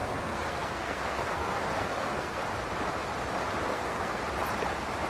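River water rushing steadily over riffles, an even noise that does not change.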